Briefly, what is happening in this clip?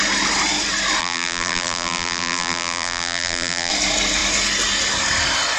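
Kamco power flush machine's electric pump running steadily, circulating descaler through the boiler: a continuous hum with several held tones.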